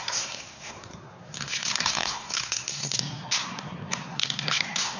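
Crackling, rustling handling noise of hands working wires and a roll of white insulating tape, with tape being pulled from the roll and wound around a wire joint.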